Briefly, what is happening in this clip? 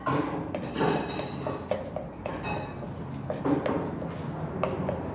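Kitchen utensils knocking and clinking against pots and dishes in a quick, irregular string of sharp clinks, some with a short ring.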